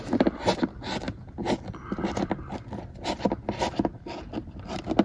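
Fingertips pushing a dash-cam power cable into the gap between the fabric headliner and the rubber door seal. The sound is soft, irregular scratching and small clicks as the cable and fingers rub on the fabric and rubber.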